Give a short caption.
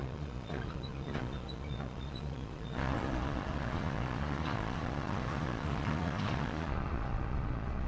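A John Deere 8770 tractor's diesel engine idling with a steady low hum while a disc is hitched to it.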